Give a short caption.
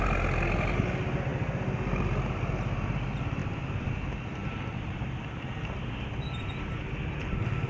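Heavy construction machinery running: the steady diesel engine noise of earthmoving machines and cranes, with a continuous low rumble.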